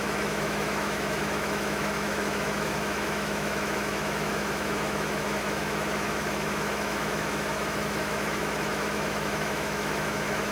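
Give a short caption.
Grain auger running steadily while wheat drains out of a hopper-bottom trailer into it: a constant, unchanging mechanical hum from the auger's drive.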